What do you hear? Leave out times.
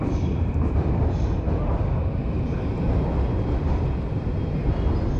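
Train running at a station: a steady, loud low rumble.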